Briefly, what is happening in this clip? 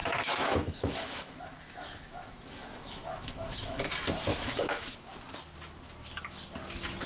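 Manual PEX expansion tool (ProPEX-style hand expander) being handled and worked.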